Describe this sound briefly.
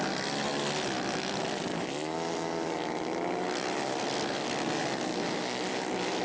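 Several 150cc racing kart engines running at high revs, the pitch sweeping up and down as the karts accelerate, lift off for the corners and pass by.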